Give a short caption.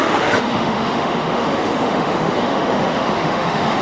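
River water rushing: a steady, even wash.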